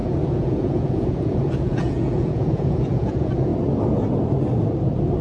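Duramax diesel pickup running, heard from inside its cab as it rolls out of a car wash: a steady low rumble.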